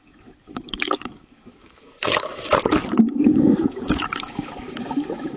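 Muffled water noise heard through a camera held underwater in a swimming pool: bubbling and sloshing as swimmers move past, quiet at first with a few short bursts, then a steadier, louder churning from about two seconds in.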